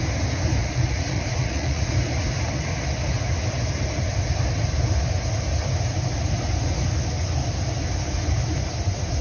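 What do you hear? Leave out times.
Rushing of a muddy flash-flood torrent: a steady, loud noise heaviest in the low rumble.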